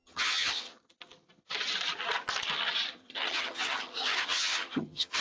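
Hand sanding the edge of a wooden cabinet panel with a sheet of sandpaper: a rough scratchy rubbing in uneven back-and-forth strokes, each lasting about half a second to a second, with short pauses between.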